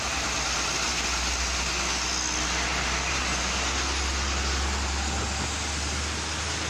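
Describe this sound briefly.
Heavy road traffic with trucks and a bus running close by.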